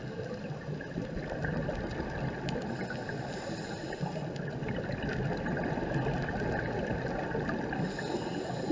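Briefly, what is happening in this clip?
Muffled underwater sound as heard by a diver's camera in its housing: a steady crackling hiss.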